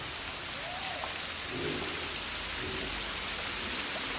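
Heavy rain falling steadily onto a flooded street and pavement, an even, unbroken hiss.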